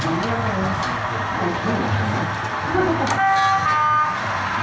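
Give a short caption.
A model diesel locomotive and its coaches running along the track.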